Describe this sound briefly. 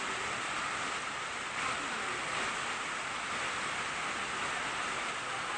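Very heavy rain pouring down on a flooded yard and roof, a steady unbroken hiss.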